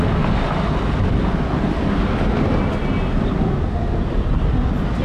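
City street ambience: passing traffic and wind rumbling on the microphone, with faint voices of passers-by.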